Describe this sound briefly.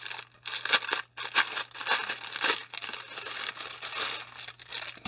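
Clear plastic wrapping and a folded vinyl beach ball crinkling and crackling as the ball is pulled out of its bag and opened out by hand.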